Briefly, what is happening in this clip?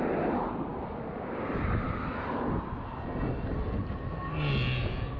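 Wind rushing over the action camera's microphone and road noise while riding an electric bicycle, a continuous low rumble.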